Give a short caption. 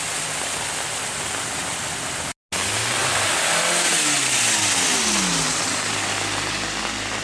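Steady rush of floodwater and rain on a flooded street, with cars driving through the water.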